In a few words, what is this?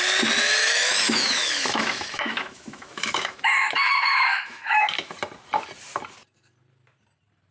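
power tool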